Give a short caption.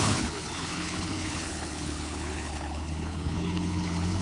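2014 Jeep Grand Cherokee WK2's engine pulling the SUV through deep mud.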